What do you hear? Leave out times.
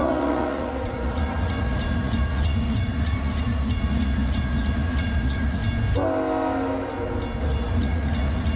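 A railroad crossing bell rings steadily over the low rumble of an approaching freight train.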